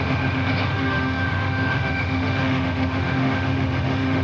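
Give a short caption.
A double-stack container freight train rolling past with a steady rumble and a few long, high whining tones.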